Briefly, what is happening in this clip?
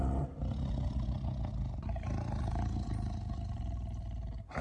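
Tiger roaring again and again: a long series of loud, deep roars with sudden jumps in loudness between them.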